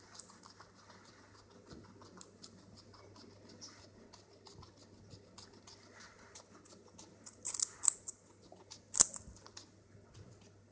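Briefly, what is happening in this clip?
Guinea pig biting and chewing a hand-held piece of raw carrot: scattered sharp crunches.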